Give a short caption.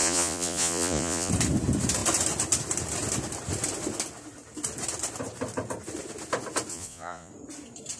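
Racing pigeons cooing and flapping their wings as they leave the loft, with many sharp taps and wing flutters.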